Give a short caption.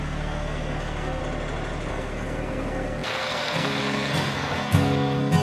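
Wood-Mizer LT40 Wide band sawmill running as its band blade saws through a beech cant: a steady engine drone with the cutting noise of the blade.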